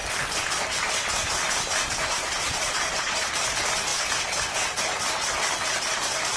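Many hands clapping together in a dense, steady rattle of claps, with the clatter of metal plates being struck mixed in. It fades a little near the end.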